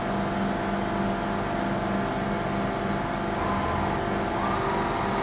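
Deckel Maho DMC 60 U machining centre running a cycle with flood coolant spraying inside its enclosure. Coolant spray gives a steady hiss over a machine hum. A higher whine from the spindle or axis drives comes in about three seconds in and steps up in pitch a second later.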